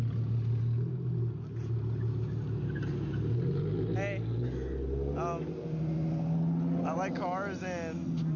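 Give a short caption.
Performance car engines at a car meet: a deep exhaust note running steadily, blipped several times so the pitch sweeps up and falls back.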